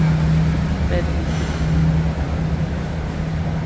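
Isuzu Elf tow truck's diesel engine idling with a steady low drone.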